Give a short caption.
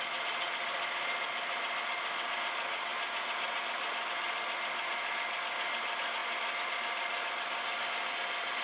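Vertical milling machine running.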